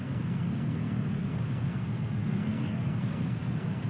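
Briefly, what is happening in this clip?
Dense jam of motorcycles and scooters with their engines idling and creeping at low revs, a steady low engine hum with no break.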